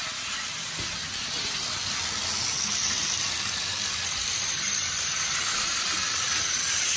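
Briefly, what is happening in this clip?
Several battery-powered Plarail toy trains running on plastic track: a steady whirring hiss of small motors and wheels.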